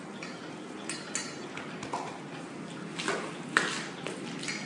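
A dog eating from a stainless steel bowl on a tiled floor: scattered light clinks and taps of the metal bowl as it feeds, the sharpest about three and a half seconds in.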